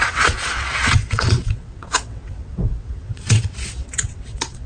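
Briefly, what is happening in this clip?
Paper stickers being peeled off their backing sheet and pressed onto a planner page: short crackly peels and paper rustling in several bursts, with light taps, broken by a few brief pauses.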